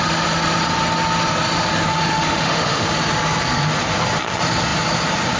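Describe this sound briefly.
Ford Crown Victoria Police Interceptor's 4.6-litre V8 idling steadily.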